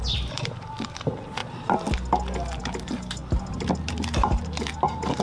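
Wet, irregular knocks and squelches of a pestle grinding mashed cocoyam against an earthenware grinding bowl.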